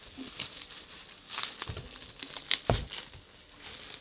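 Plastic bubble wrap crinkling and rustling as a wrapped package is handled and pulled from a cardboard box, with bursts of sharper crackles in the middle and a short knock a little before the end.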